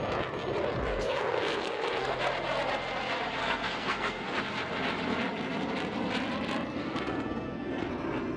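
Jet aircraft flying overhead: a continuous rushing engine noise whose pitch sinks as it passes over.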